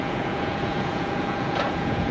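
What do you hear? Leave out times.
Steady aircraft noise on an airport apron beside a parked Embraer 175 jet.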